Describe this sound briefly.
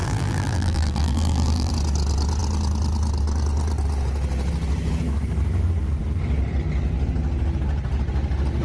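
V8-powered hot rods and custom pickups rumbling at low speed as they cruise slowly past.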